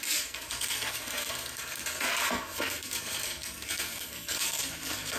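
A sheet of paper liner rustling and crinkling as it is handled over an aluminium baking pan, with light clatter against the metal pan; the loudest rustle lasts about half a second, a little after one and a half seconds in.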